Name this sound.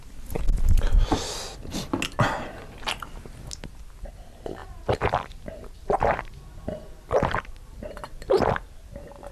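drinking gulps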